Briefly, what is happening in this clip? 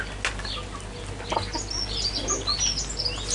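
Backyard chickens clucking softly as they forage.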